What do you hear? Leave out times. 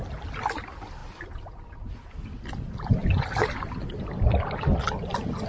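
Canoe moving over choppy, wind-ruffled water: small waves splashing and gurgling against the hull, with a few low thumps.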